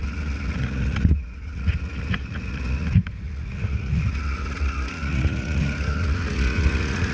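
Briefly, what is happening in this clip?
Honda CR250 two-stroke dirt bike engine running off-road, its revs rising and falling as the throttle is opened and closed, with a few brief knocks.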